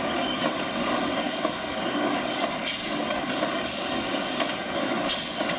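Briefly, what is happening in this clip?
Corrugated box-making machine running steadily, its lead-edge vacuum feeder feeding sheets from the stack. It makes a loud, even mechanical din with several steady tones and small irregular clicks.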